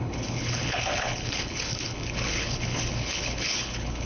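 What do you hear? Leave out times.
Hand-handling sounds of bouquet-making: foil-wrapped chocolates on sticks rustling and clicking, with scattered small crinkles and taps.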